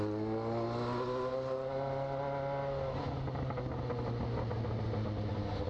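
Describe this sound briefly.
Yamaha XJ6 inline-four motorcycle engine with an open, debaffled exhaust, heard from the rider's seat in city traffic.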